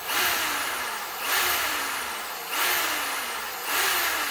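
Tolsen 710-watt corded hammer drill boring into a strip of wood in short trigger pulses: about once a second the motor spins up sharply, then slows and falls in pitch, four times over.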